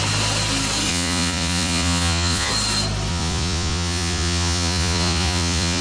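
Mini excavator's diesel engine running steadily under load as the hydraulics work the boom and bucket digging into soil and broken brick. A single sharp knock about two and a half seconds in.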